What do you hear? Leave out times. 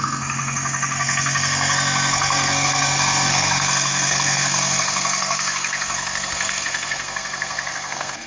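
Toyota 3S-FE inline-four idling cold, with a knock coming through its running. It is a knock from a worn 21-year-old engine that needs repair.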